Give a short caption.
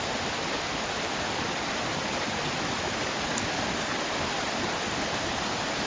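Steady rush of a waterfall and the whitewater rapids below it: an unbroken, even roar of falling and churning water.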